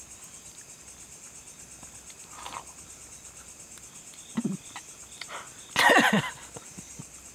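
Steady high-pitched chirring of crickets in the night forest, with a brief loud burst of a man's voice about six seconds in.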